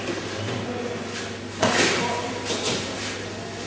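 Rustling of cotton training uniforms and scuffs of bare feet shifting on the mat as two people work through an aikido technique, with a sharper scuff a little under two seconds in.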